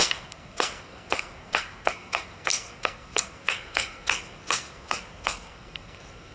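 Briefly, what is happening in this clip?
Kindling being chopped, a blade striking wood.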